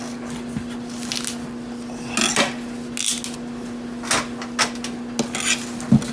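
Kitchen knife cutting a large raw sweet potato in half on a metal tray, then set down: a string of sharp clacks and knocks of blade and potato against metal, the loudest one near the end.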